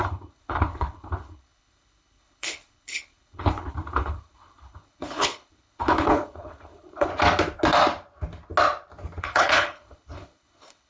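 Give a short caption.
Plastic food container and pieces of fresh ginger being handled on a kitchen counter.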